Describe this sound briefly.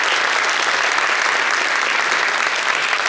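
Audience applauding steadily.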